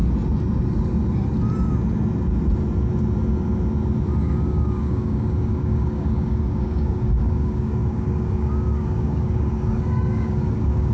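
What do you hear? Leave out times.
Boeing 737-800's CFM56-7B jet engines at takeoff thrust, heard from inside the cabin as a loud, steady rumble with a steady hum, while the jet rolls down the runway, rotates and lifts off.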